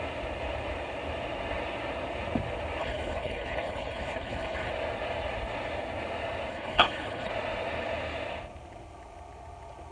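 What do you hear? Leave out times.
Camp stove burner running steadily under a pot of water.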